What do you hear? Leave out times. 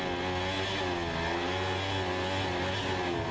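Kart cross buggy's Honda CB500 motorcycle engine, heard from inside the cockpit while racing, revving up and dropping back again and again as the throttle is worked.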